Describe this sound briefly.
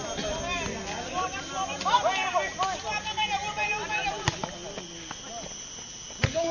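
Voices of players and spectators calling out and talking across an open football pitch, with a few sharp knocks.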